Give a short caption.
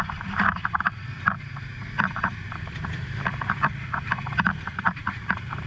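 A Honda side-by-side UTV's engine runs steadily while it drives through shallow river water. The tyres churn and splash the water in a dense, crackling wash over the engine drone.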